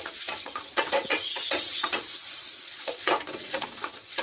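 A cloth wiping oil across a hot non-stick dosa tawa: a run of irregular rubbing and scraping strokes.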